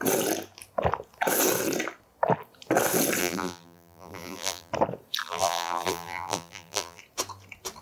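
Beef and radish soup broth slurped straight from a paper bowl: long slurps in the first half, then shorter, quicker sips.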